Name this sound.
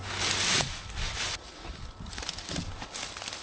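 digging tool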